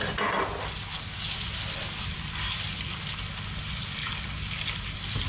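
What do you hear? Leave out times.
Food sizzling steadily in a frying pan, with a few sharp knocks and clatters of kitchen utensils and containers.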